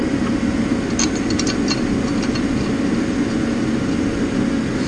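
Steady low mechanical hum, with a few light metal clicks between one and two seconds in as small parts are handled on the cylinder head.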